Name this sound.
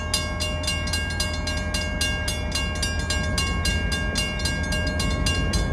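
crossing bell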